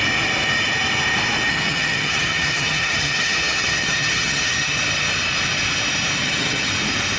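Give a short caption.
The four PS-90A turbofan engines of an Ilyushin Il-76TD-90VD cargo jet running on the ground: a loud, steady jet roar with a high turbine whine at several pitches.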